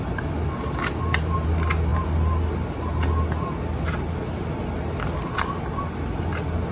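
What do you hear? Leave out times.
ESEE 4 fixed-blade knife slicing into a pine spoon blank: about a dozen short, crisp cuts at an irregular pace.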